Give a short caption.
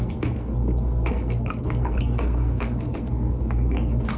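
Close-miked chewing of soft raw fish sashimi: faint wet mouth clicks and smacks scattered throughout, over a low steady hum.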